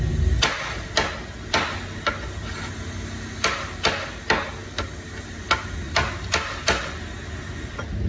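Kitchen knife slicing button mushrooms on a plastic cutting board: about a dozen sharp taps of the blade striking the board, in short runs of two to four, ending about six and a half seconds in.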